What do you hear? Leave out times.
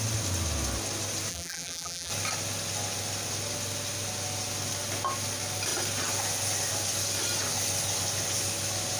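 Spice masala in oil sizzling steadily in a pot with chickpeas just added, with a few sharp clinks of a spatula against the pot.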